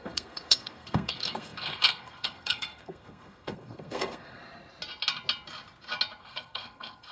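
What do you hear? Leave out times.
Metal clicks and clinks as a nut is threaded by hand onto the crankshaft stud of a rotary mower's blade disc.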